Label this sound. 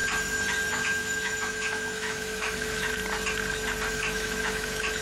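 toy steam engine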